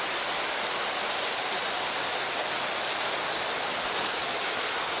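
Steady, even rushing noise of flowing water.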